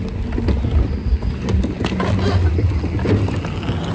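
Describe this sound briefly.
Doves cooing in the background, with a few sharp clicks and knocks.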